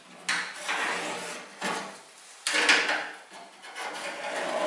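Sheet-metal repair panel being pushed and slid into place for a trial fit, scraping and rubbing against the metal edges of the cut-out in a series of irregular bursts, the loudest starting sharply about two and a half seconds in.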